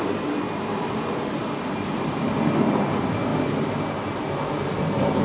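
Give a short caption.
Jet airliner passing overhead.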